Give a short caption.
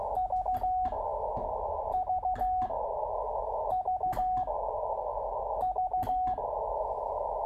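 Morse code (CW) as heard on a ham radio receiver.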